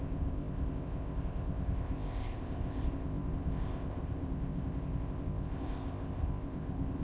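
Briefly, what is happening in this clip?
Steady road noise inside a moving car: engine and tyres rumbling low at cruising speed on the road.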